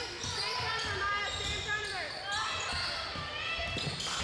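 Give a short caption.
A basketball bouncing and players running on a hardwood gym floor during a game, with indistinct voices echoing in a large gymnasium.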